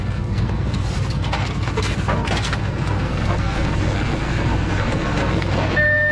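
Crab boat's engine running steadily with a low drone and wind on the microphone while a pot line is hauled up over the davit block. Near the end, a short high beep sounds for about half a second.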